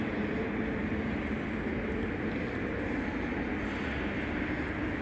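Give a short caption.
Steady rumble of passing vehicles, even throughout with no distinct knocks or horns.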